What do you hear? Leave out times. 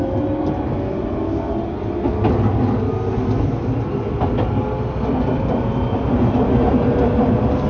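Tokyu 1000 series' Toyo GTO VVVF inverter and traction motors heard from inside the motor car as the train pulls away.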